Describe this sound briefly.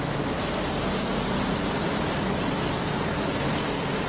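Heavy diesel trucks driving slowly past on wet tarmac.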